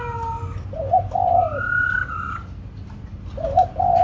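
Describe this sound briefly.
Caged laughingthrush singing loud whistled phrases with sliding notes, in bursts separated by short pauses.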